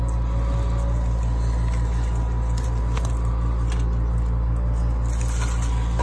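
A steady low hum underlies faint, irregular crunching clicks: a Jackson's chameleon chewing a superworm.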